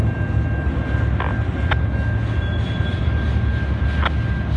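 Freight train of boxcars rolling past with a steady low rumble, a thin high squeal held steady over it, and a few sharp clicks from the wheels and cars.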